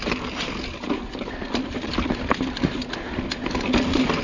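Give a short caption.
Mountain bike descending rough, rocky ground, its frame and parts rattling and clattering over a constant rush of tyre noise. A steady hum runs underneath.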